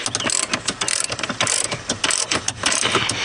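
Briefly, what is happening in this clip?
Hand socket ratchet clicking in quick, irregular runs as it turns a nut on a bolt.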